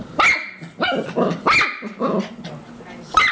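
A small dog barks in a string of about five sharp barks, roughly one a second, scolding a puppy that has climbed onto the sofa.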